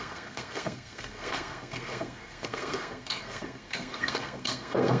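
Metal lathe chuck being spun by hand off its threaded spindle: irregular light metallic ticks and clicks, with a louder knock near the end.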